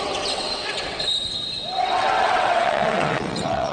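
Basketball game sound in an arena: crowd noise in a large hall with ball and court sounds, the crowd swelling about two seconds in.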